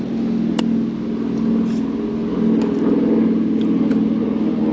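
An engine drones steadily at an even pitch, growing a little louder partway through, with a few light clicks over it.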